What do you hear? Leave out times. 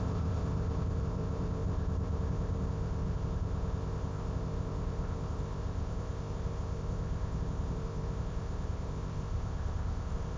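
The Grob G109B's four-cylinder Rotax 912 engine and MT constant-speed propeller running steadily on final approach, a loud, even drone heard inside the cockpit.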